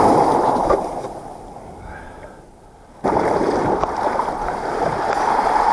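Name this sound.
waves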